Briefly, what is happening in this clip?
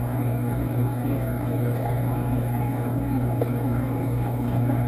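Steady hum of an aquarium water pump, heard underwater through the camera's waterproof housing.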